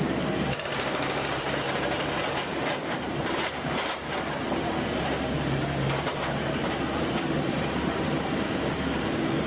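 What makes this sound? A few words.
hydraulic breaker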